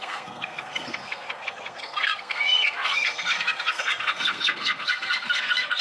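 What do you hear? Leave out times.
Birds squawking.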